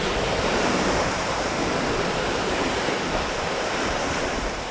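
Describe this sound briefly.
Lake waves breaking and washing up a stony, pebbly shore.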